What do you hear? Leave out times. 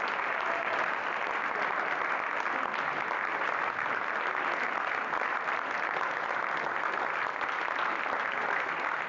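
Audience applauding steadily, the sound of many hands clapping at once.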